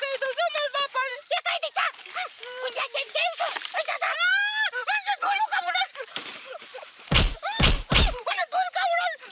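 A woman and a girl talking in Gujarati, broken by three loud, heavy thumps in quick succession about seven seconds in and one more just before the end.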